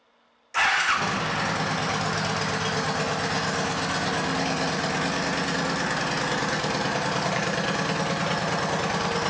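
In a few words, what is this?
motorcycle engine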